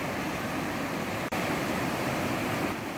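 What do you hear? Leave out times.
Ocean surf breaking and washing ashore in a steady rush.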